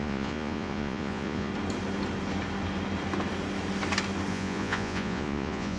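HP LaserJet P2035 laser printer running a test print: a steady motor hum with a light whine, and a few short clicks of the paper path, the loudest about three and a half and four and a half seconds in. One tone of the hum stops near the end.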